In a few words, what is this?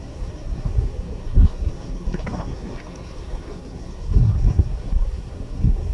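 wind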